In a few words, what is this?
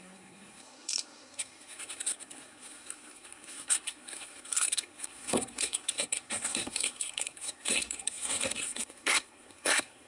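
wood scraping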